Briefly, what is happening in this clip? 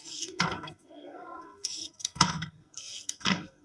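Fleshy aloe vera leaves being cut into pieces.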